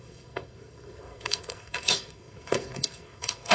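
Tarot cards being handled on a tabletop: a string of short, sharp card clicks and slaps starting about a second in, the loudest just before the end.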